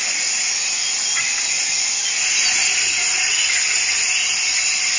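Tropical night chorus of insects and frogs: a steady, high-pitched hum, slightly louder from about two and a half seconds in.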